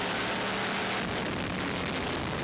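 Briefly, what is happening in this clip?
Dirt track stock car's engine heard from inside the cockpit, revving up and easing off again and again, loud enough to distort.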